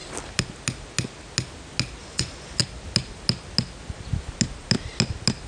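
A tarp stake being driven into the ground with the back of a hatchet head. About twenty sharp, ringing strikes come at roughly three a second, with a short pause partway through.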